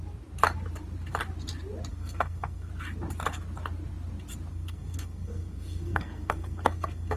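Irregular sharp clicks and taps from kittens scuffling and playing on a wooden floor, over a steady low hum.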